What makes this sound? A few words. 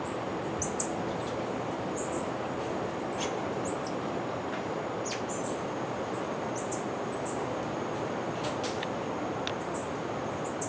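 squirrel monkey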